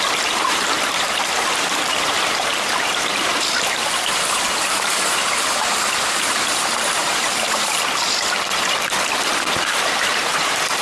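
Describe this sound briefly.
A small woodland stream flowing and trickling faintly.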